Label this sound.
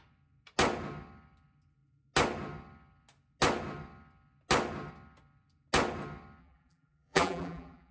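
pistol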